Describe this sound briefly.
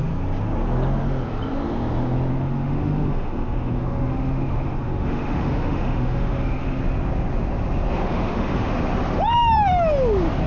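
From inside a pickup truck's cabin.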